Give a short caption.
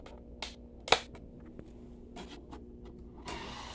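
Clicks and scrapes of a plastic DVD case and disc being handled.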